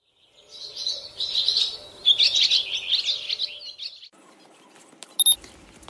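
Small birds chirping and twittering for about three and a half seconds, cutting off abruptly. About five seconds in comes a brief, loud, high-pitched beep.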